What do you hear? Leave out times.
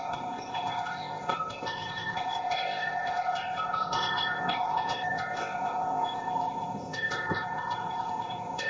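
Large 50-inch tubular wind chime ringing as its long tubes swing and strike, deep sustained tones overlapping and lingering between strikes.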